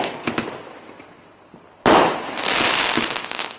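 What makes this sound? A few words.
firework cake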